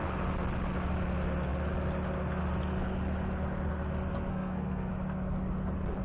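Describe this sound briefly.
John Deere 7710's 8.1-litre six-cylinder diesel engine pulling a reversible deep plough through the soil under heavy load, a steady drone.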